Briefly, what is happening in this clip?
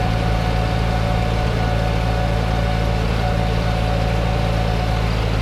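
Tractor diesel engine running steadily at working speed, driving a PTO-powered Deutz-Fahr KM 22 CR drum mower through standing grass. A constant, even drone with a thin whine on top.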